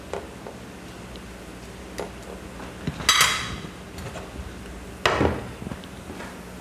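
Metal tongs knocking against a frying pan, then clattering down onto a ceramic plate about three seconds in, with another knock about two seconds later. Beneath them, a faint steady sizzle of beef cubes browning in their own rendered fat.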